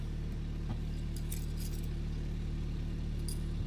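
Car engine idling steadily while a tyre rolls over a plastic spring toy, with a few sharp plastic cracks and a louder burst of cracking near the end as the toy shatters.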